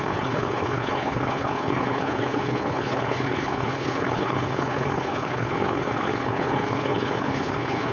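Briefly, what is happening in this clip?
Planer machine with a horizontal boring attachment running steadily, its chuck-held half-inch bit drilling holes into wooden table legs.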